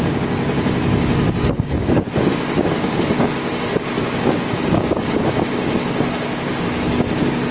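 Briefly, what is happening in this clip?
Kashima Rinkai Railway 6000-series diesel railcar running along the line, heard from inside the passenger cabin: a steady engine drone with wheel and track noise and a few sharp clicks.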